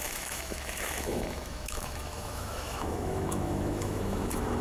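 A motor vehicle's engine running, its hum coming in about three seconds in and growing louder. Before that, a few scattered clicks, the loudest a single sharp click just before two seconds in.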